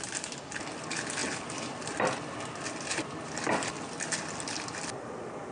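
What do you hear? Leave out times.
Disposable plastic glove crinkling while rice balls are handled and set into a ceramic dish, with three sharp knocks as they are put down.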